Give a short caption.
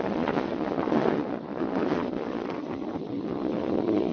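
Wind buffeting the microphone in heavy, uneven gusts.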